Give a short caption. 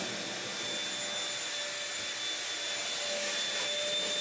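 A small, inexpensive bagless upright vacuum cleaner running steadily, its motor giving a constant whine over the rush of air.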